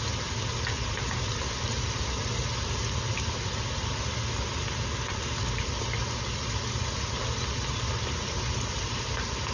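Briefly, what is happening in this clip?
Chips frying in a skillet of hot oil: a steady sizzle with scattered sharp pops and crackles, over a steady low hum.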